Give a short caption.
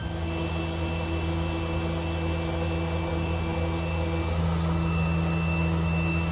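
Sainsmart Genmitsu PROVerXL 4030 desktop CNC router running its spindle while a 20-degree V-bit engraves grid lines into an MDF spoilboard: a steady motor hum with a higher whine.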